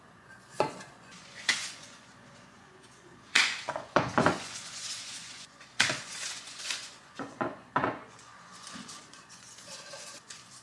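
Hand pruners snipping flower stems and leafy stems rustling as they are handled, with light clinks of stems against a ribbed glass vase. About eight sharp snips and clicks come at uneven intervals, the loudest cluster about three and a half to four and a half seconds in.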